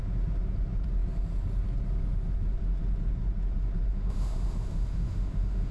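Honda car's cabin noise while driving at about 40 km/h: a loud, steady low rumble of engine and road, with extra hiss for a couple of seconds after about four seconds in.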